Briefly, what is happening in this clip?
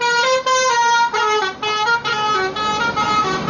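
Bus telolet horns, a set of multi-tone air horns played from a DAV telolet module, sounding a fast tune of short stepped notes.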